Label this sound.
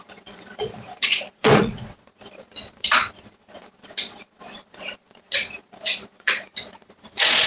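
cordless drill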